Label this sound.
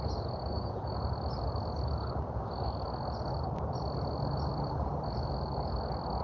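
cricket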